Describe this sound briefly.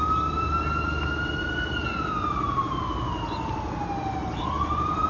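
Emergency vehicle siren wailing.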